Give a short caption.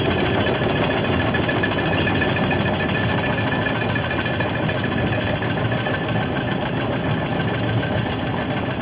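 Riqueval chain-towing tug hauling itself along the chain laid on the canal bed: a steady mechanical clatter of the chain running through its deck winch, slowly fading as the tug moves off.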